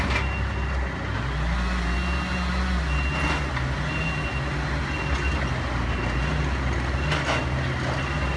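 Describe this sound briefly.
Log truck's diesel engine running under a knuckle-boom grapple loader, its pitch rising and falling again and again as the hydraulic crane lifts and swings logs.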